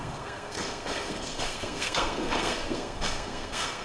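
A series of light, irregular knocks and taps, about two a second.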